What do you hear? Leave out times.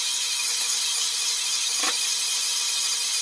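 KitchenAid bowl-lift stand mixer's motor and gearbox running steadily with a hum and whine while the dough hook kneads bread dough.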